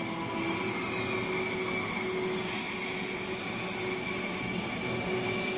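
Jet engine of a Thunderbirds F-16 taxiing past close by: a steady high-pitched whine over a loud rushing noise.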